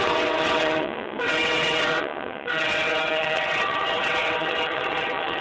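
BNSF freight locomotive's air horn blowing as the train passes close by at speed: a long blast, a short one, then another long one that holds to the end. Under it is the noise of the train passing.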